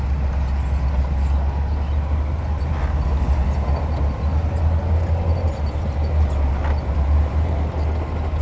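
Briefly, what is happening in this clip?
Heavy diesel construction machinery running steadily, a deep low rumble throughout with faint scattered clicks above it.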